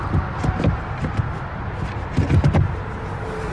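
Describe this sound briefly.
Plastic trim and latches in an Audi Q3's boot and rear seat area being handled: scattered clicks, knocks and thumps in two busy spells.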